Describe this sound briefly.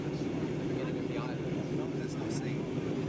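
Steady cabin noise inside an Airbus A320-family airliner during its descent: an even, low drone of the jet engines and the air rushing past the fuselage, heard from a window seat.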